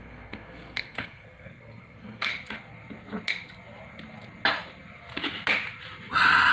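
Kitchen scissors snipping through a crisp-crusted baked pizza, a sharp snip every second or so, some in quick pairs. Near the end comes a louder, longer rasping noise.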